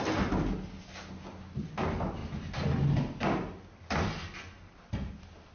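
Large canvases on wooden stretchers being pulled out of a rack and stood against each other: wood scraping and rustling at first, then a series of sharp knocks as the frames bump together and against the floor.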